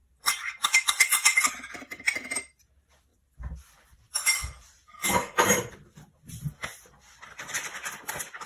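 Metal spoon scraping and clinking against a metal cake pan and a plastic bag while spooning thick blackberry filling, in several short bursts with pauses between.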